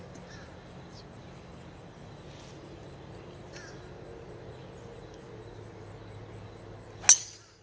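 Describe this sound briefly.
A driver striking a golf ball off the tee.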